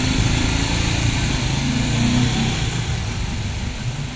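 Small motorcycle engine pulling away and receding, fading over the last second or two.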